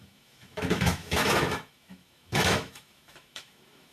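Handling noises from someone out of view: a scraping rustle lasting about a second, then a single sharp knock with a short ring, like a door or cupboard being shut.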